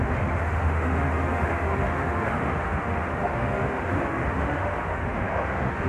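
Steady rushing and churning of murky water welling up among the shore rocks: a dirty-water discharge leaking into the bay.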